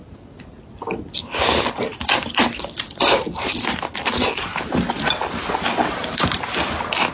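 Close-miked biting and chewing of raw marinated shrimp: a dense run of crunches and clicks that starts about a second in.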